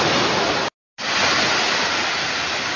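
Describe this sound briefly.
Sea surf: small waves breaking and washing up onto the shore, swelling and ebbing in slow surges.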